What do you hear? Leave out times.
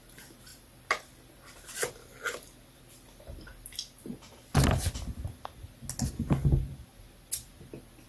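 Spoon clicking and scraping in a small pot while eating, as scattered light ticks.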